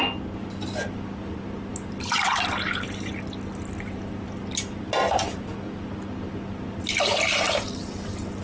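Water poured by the glassful into a steel pot of sugar to make syrup: two short splashing pours, with a few sharp knocks of the glass being handled in between.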